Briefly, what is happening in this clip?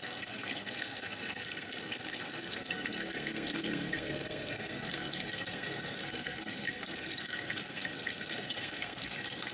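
Aquarium water bubbling and trickling steadily from the air bubbler and filter, with a constant fizz of tiny bubble pops.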